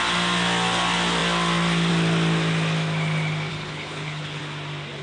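Aston Martin V12 Vantage's twin-turbo 5.2-litre V12 held at steady high revs during a burnout, the rear tyres spinning in clouds of smoke. The note fades somewhat after about three and a half seconds.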